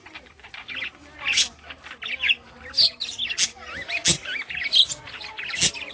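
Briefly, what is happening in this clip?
Caged budgerigars chattering: a busy, continuous mix of warbling calls and frequent sharp, high chirps from several birds at once.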